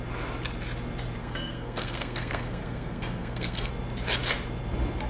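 Thin-edged spoon scraping the seeds and stringy pulp out of a halved delicata squash: faint, irregular scratchy strokes, a little louder about four seconds in.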